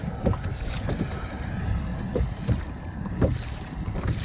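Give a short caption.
Choppy water slapping and splashing against a moving kayak's hull, with wind buffeting the microphone and a few sharp knocks now and then.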